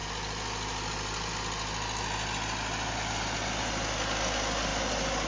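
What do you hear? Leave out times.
Diesel farm tractor engine running steadily under load while its rotary tiller churns the soil.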